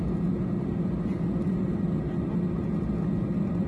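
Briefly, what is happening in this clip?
Jet airliner cabin noise while taxiing after landing: a steady low rumble with a constant hum from the engines at low power.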